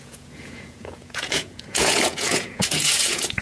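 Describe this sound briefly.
Heavy-duty plastic zip-lock bag crinkling as it is handled, in a few bursts.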